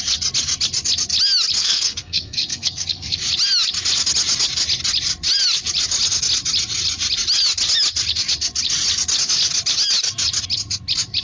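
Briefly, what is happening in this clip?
Bird-lure recording for calling in small songbirds: a dense, loud, continuous chatter of high-pitched chirps and rapid clicking calls.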